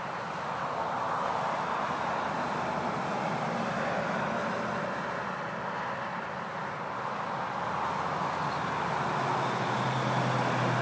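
Road traffic: a steady rush of tyre and engine noise from passing vehicles, swelling about one and a half seconds in and again near the end as vehicles go by.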